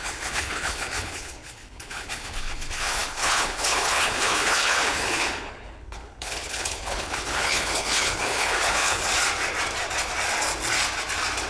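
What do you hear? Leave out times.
Edge of a worn, hand-held abrasive metal cut-off disc scraping hardened tile adhesive out of the joints between tiles.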